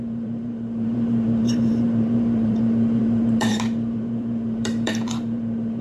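Metal spoon and fork clinking and scraping against a plate, with scattered sharp clinks that come closest together about three and a half to five seconds in, over a steady low hum.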